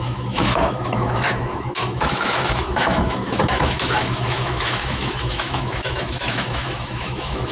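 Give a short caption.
Kitchen knife knocking on a plastic cutting board as vegetables are chopped, with clinks of jars and dishes: irregular sharp knocks over a steady low hum.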